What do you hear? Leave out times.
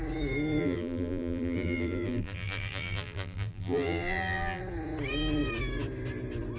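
Recorded cat meowing played for the dogs.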